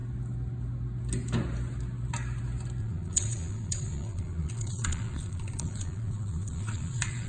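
Scattered light clicks and taps of a hand screwdriver and a range power cord's ring terminals being worked at the stove's terminal block, about eight in all, over a steady low hum.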